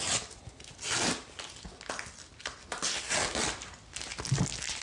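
Plastic packing tape being peeled and torn off a corrugated cardboard mailer in several separate ripping, crinkling pulls, the torn tape rustling in the hand.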